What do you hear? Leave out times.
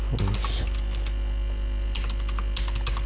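Computer keyboard being typed on: keystrokes in short irregular runs.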